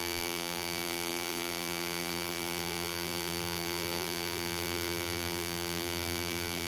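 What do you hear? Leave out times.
iRobot Roomba s9 robot vacuum running on its high-power setting while cleaning thick, high-pile carpet.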